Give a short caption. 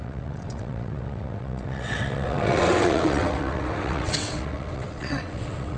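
Steady low engine and road rumble of an open convertible cruising on a highway.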